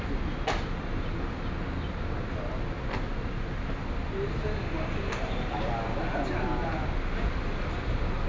Pingtung Station, Taiwan - Taxi seating area
Outside the station, Taxi seating area
Pingtung County, Taiwan, 4 September 2014